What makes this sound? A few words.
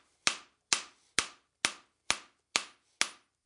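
hammer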